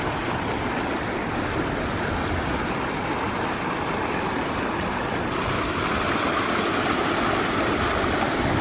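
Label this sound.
creek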